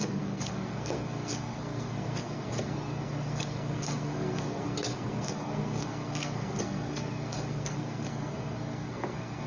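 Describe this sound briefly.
Kitchen knife chopping onion on a wooden cutting board.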